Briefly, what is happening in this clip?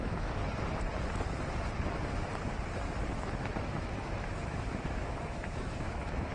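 Steady wind buffeting the microphone on the bow of a Tiara 50 Coupe motor yacht underway, with the rush of water along the hull beneath it and a faint steady hum.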